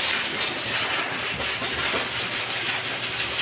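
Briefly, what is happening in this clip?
Pet grooming blow dryer running: a steady rush of air through its hose nozzle, swelling and easing slightly, as it dries a dog's coat.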